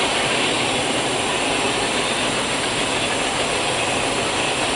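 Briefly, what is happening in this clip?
Coal hopper cars of a freight train rolling past at speed: a steady rolling rumble of steel wheels on the rails, heard from inside a car.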